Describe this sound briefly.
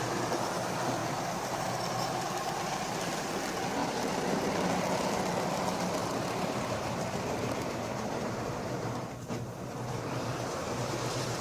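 Hornby OO gauge model of a BR Class 9F 2-10-0 steam locomotive running on track: a steady whir of its motor and gears with the wheels rattling over the rails. The sound swells and eases as the locomotive moves nearer and farther.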